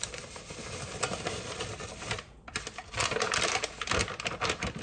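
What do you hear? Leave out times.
Whisk clicking rapidly against a mixing bowl as the wet ingredients for a cake batter (eggs, milk and oil) are beaten together. It comes in bursts.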